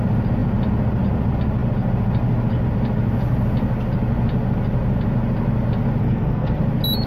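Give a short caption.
Semi truck's diesel engine running steadily as the truck drives slowly, heard inside the cab.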